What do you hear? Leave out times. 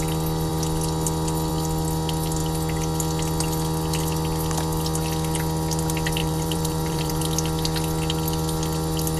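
Outdoor unit of a Friedrich M24YJ (rebranded LG) mini-split heat pump in its defrost cycle: a steady hum of several tones, with meltwater trickling and dripping off the outdoor coil.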